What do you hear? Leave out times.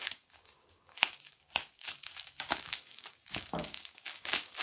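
Plastic packaging crinkling and rustling in the hands as a package is handled and opened.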